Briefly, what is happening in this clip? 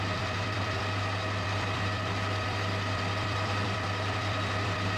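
Small metal lathe running steadily, a motor hum with a whine over it, as an aluminium spinner is hand-turned.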